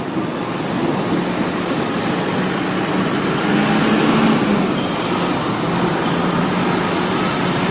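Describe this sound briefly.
Thermo King transport refrigeration unit running: a steady mechanical drone with a faint low hum.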